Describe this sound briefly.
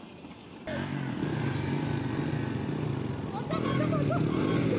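A small motorcycle engine running close by.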